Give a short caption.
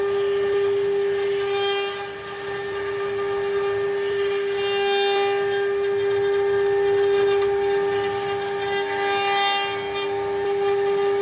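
Multi-spindle CNC router with twelve spindle motors running and carving wood relief panels: a steady high whine.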